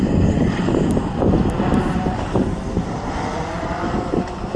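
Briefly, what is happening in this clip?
Rally car engine heard from afar as the car runs along a gravel stage, under a rough, steady low rumble.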